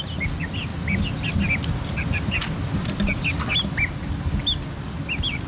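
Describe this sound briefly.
Young chickens peeping.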